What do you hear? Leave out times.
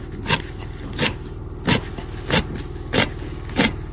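A kitchen knife chopping fresh leafy greens and their crisp stems on a wooden cutting board.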